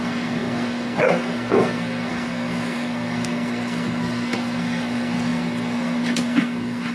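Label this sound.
dog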